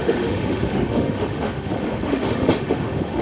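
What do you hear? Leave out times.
Passenger train coach running along the track, wheels clicking over the rail joints with a steady rumble, heard from the coach doorway.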